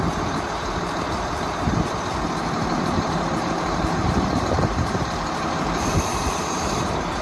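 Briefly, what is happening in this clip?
Truck-mounted crane's diesel engine running steadily.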